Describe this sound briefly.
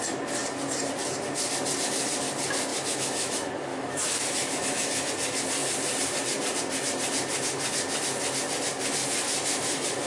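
Continuous abrasive rubbing, like sanding, in fast repeated strokes, with a few brief pauses.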